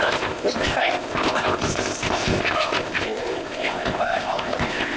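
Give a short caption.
Outdoor basketball game on a concrete court: players and onlookers calling out, with the ball bouncing and footfalls as sharp knocks scattered throughout.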